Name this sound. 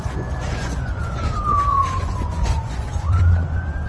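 siren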